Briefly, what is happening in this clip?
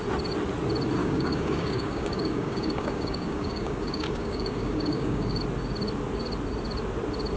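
Honey bees buzzing around an opened hive during an inspection: a steady low hum, with a faint high-pitched pulse repeating evenly over it.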